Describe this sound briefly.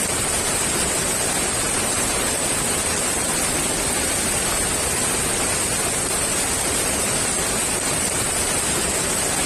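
Heavy rain falling steadily: a dense, even hiss with no single drops standing out and no change in strength, topped by a steady high hiss.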